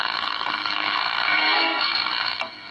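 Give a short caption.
Home-built Philips EE2003 three-transistor AM radio playing through its small speaker as the tuning dial is turned: a station's broadcast mixed with noise.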